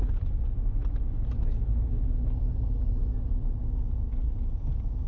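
A car driving along a rough dirt track, heard from inside the cabin: a loud, steady low rumble of engine and tyres, with a few small knocks and rattles.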